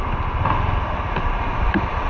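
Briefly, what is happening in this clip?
Motorcycle on the move: engine and road noise running steadily at a fairly low level.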